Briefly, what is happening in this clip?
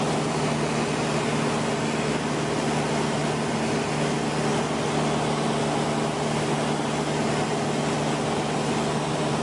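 Cabin noise of a Cessna 172SP in flight: its Lycoming IO-360 four-cylinder engine and propeller running steadily, a low hum with an even rush of air noise over it.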